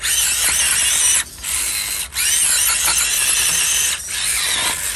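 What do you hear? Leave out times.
Losi Night Crawler SE 1/10-scale RC rock crawler's electric motor and geartrain whining under load as it climbs over bricks.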